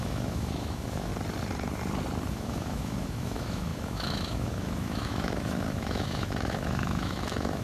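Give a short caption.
Five-month-old kittens purring close to the microphone: a steady, soft, low rumble, with a few faint clicks.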